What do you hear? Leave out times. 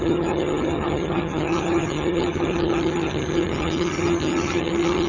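Steady whirring hum and rush of air from a hobby airbrush spray booth's fan running without a break.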